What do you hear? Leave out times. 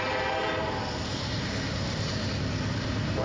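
Norfolk Southern diesel freight locomotive's multi-note air horn sounding several long blasts as the train approaches, over the low rumble of the engine and train.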